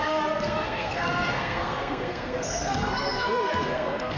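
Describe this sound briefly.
Basketball dribbled and bouncing on a hardwood gym floor during live play, with short sneaker squeaks and spectators talking and calling out, all echoing in a large gym.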